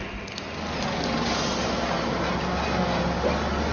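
Heavy vehicle engine running steadily, with a short burst of hissing about one and a half seconds in.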